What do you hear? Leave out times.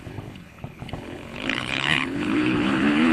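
Motocross bike engine heard onboard, revving up hard and easing off again and again as the bike climbs and jumps.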